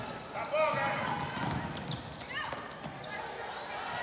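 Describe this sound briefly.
Live game sound of a women's basketball game in a gymnasium: the basketball bouncing on the hardwood court, with calls and shouts from players, coaches and spectators.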